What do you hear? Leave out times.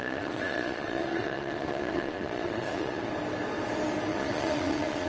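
Amtrak train, a Siemens ACS-64 electric locomotive hauling stainless-steel passenger coaches, moving along a station platform.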